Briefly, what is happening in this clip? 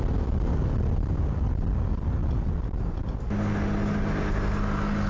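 Loud engine and road noise from a vehicle at speed, heard at an open side window with wind on the microphone.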